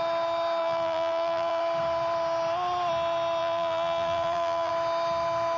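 Football commentator's long, held 'goooool' cry at a steady pitch, with a brief lift in pitch about three seconds in, celebrating a goal.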